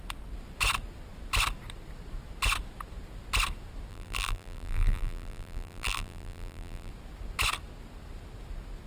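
A&K SR25 airsoft electric gun firing single shots on semi-auto: seven short, sharp clicks, roughly a second apart with a couple of longer pauses.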